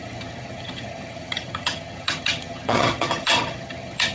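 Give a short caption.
Metal hand tools clicking and tapping on a chainsaw being taken apart: a hex key working screws.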